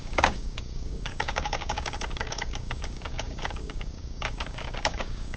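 Typing on a computer keyboard: a few separate keystrokes, then a quick run of them, then a few scattered ones.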